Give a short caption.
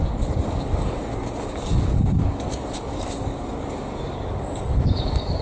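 Garden hoe scraping and chopping through heavy clay soil as earth is drawn up around potato plants, with scattered light scrapes and a few dull thuds.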